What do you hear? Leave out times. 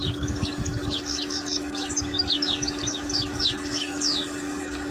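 Small songbirds chirping.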